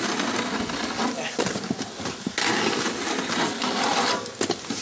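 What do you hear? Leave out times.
Aggressive inline skates rolling over concrete paving slabs, with about five sharp clacks of skates striking the metal handrail and landing on the paving.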